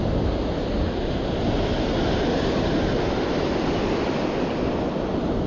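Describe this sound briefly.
Ocean surf: waves breaking and whitewater washing in the shallows, a steady, loud rush of water.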